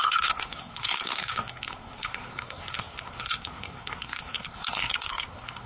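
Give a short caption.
Fingers probing and squeezing the wet flesh of a large freshwater mussel: irregular short squelching, tearing bursts mixed with small sharp clicks.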